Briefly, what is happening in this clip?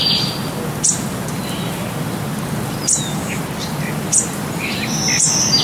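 Looped bird-chirp background track.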